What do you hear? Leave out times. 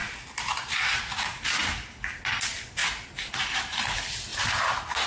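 Scissors cutting a sheet of paper in a long run of short snips.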